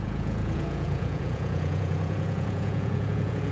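Red farm tractor's diesel engine running steadily under way, heard from inside the cab.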